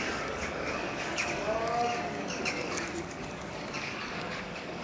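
A large flock of crows gathering to roost, calling: many short calls that drop in pitch, overlapping and scattered throughout, over a steady background hum.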